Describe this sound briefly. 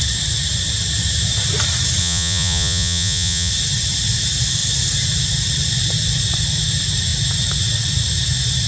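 Steady, shrill chorus of insects in several high-pitched bands, over a low steady rumble.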